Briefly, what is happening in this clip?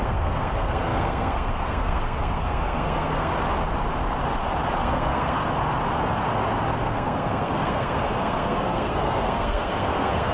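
Amtrak passenger train running along the track, heard from inside the car as a steady low rumble.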